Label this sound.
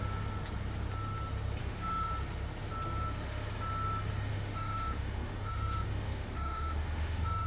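dump truck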